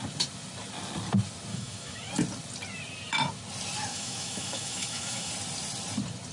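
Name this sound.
can opener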